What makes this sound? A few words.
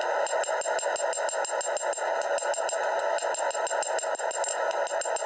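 forging hammer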